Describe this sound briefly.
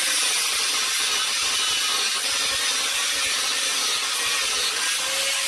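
Parkside PWS 125 E4 angle grinder with a cut-off disc cutting through a steel bar.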